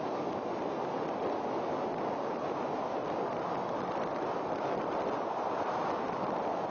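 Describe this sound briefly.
Steady rushing noise of a motorboat under way: water washing along the hull and wind buffeting the microphone.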